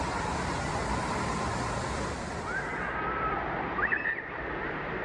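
Wave pool surf churning and breaking in a steady wash of water noise. Children's brief high cries rise over it about three and four seconds in.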